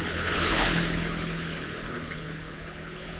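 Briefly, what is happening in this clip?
Street traffic: a few cars driving past one after another, each swelling and fading with engine and tyre noise over a steady background hum.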